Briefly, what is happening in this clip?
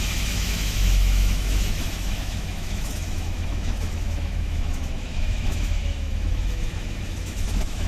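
Inside a moving East Lancs Esteem-bodied Scania N230UB single-deck bus: the diesel engine and road noise run steadily, swelling and easing with the driving, under a continuous high hiss from a loud air leak in the bus's air system.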